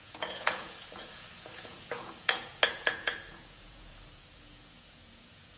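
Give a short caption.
Minced garlic sizzling in hot oil in a pot while a metal spoon stirs it.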